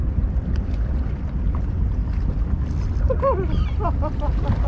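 Steady low rumble of wind on the microphone beside the water, with waves faintly under it. From about three seconds in, faint pitched sounds rise and fall over it.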